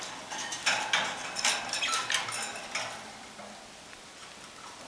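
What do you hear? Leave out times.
Two budgerigars touching beaks, making soft chatter with quick beak clicks and short chirps.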